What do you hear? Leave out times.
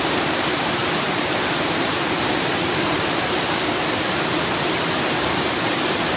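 A small waterfall cascading over stepped rock ledges into a shallow creek, giving a steady, even rush of water.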